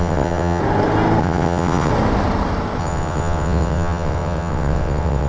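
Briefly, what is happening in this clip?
Motorcycle ridden through city traffic: steady wind and road rumble with engine sound, and nearby vehicle engines rising and falling in pitch as they pass.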